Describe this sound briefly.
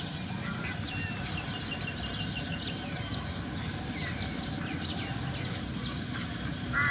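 Birds calling outdoors: many short chirps throughout over a steady background hiss.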